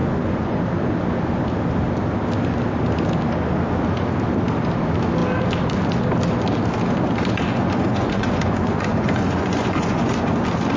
cart with plastic wheels on asphalt outside store
a store employee rolls a cart with plastic wheels on an asphalt parking lot